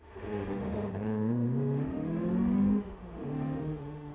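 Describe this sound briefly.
Volvo 240 rally cars' engines revving hard, pitch climbing and dropping again and again through gear changes and lifts, as the cars pass one after another, with some tyre squeal as they slide through the corners.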